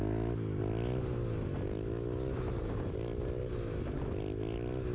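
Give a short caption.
Dirt-bike engine idling steadily.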